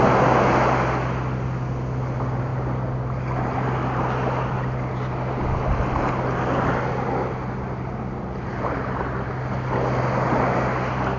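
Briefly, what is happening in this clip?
Small waves washing up on a sandy shore.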